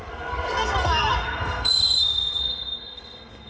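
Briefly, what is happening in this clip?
Futsal play on an indoor court: sneaker squeaks on the hall floor and a couple of sharp ball strikes.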